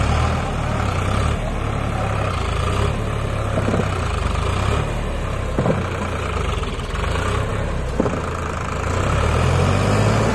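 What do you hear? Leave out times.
Tractor's diesel engine running steadily, its note swelling and falling back several times as it is worked harder.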